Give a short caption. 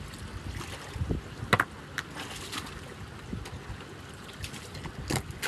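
Shallow muddy floodwater rushing through a concrete drain channel, with several sharp splashes and sloshes as rubber boots and gloved hands move in the water.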